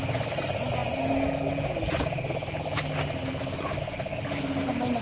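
Frogs calling in chorus: a steady, fast pulsing trill with low drawn-out croaks coming and going every second or so. A couple of sharp clicks sound a little over one and a half and two and a half seconds in.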